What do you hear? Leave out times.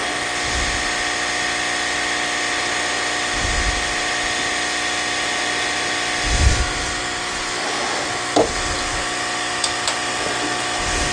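Electric heat gun running steadily, its fan motor giving a continuous hum with a high whine, while heating the plastic case of a smart plug to soften it. A few short knocks and clicks of a prying tool and handling of the plug come through over it.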